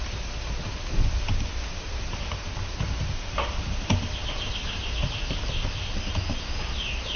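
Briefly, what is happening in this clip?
A few faint computer keyboard clicks from typing.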